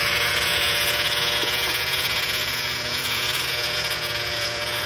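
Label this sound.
snowmobile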